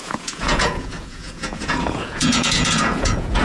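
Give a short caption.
Footsteps crunching in snow with faint metal knocks.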